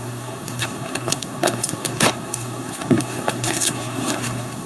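Foil trading-card pack wrapper crinkling faintly in the hands as its snipped top is worked open, a scattering of short crackles and ticks, busiest around the middle.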